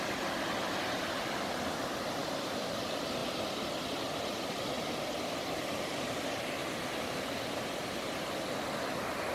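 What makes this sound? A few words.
waterfall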